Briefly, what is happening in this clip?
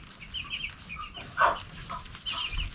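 A brood of 10-day-old broiler chicks peeping without pause: many short, high chirps overlapping.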